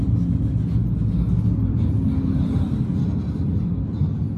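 Tram running along its track, heard from inside the car: a steady low rumble of wheels and running gear with a faint even hum.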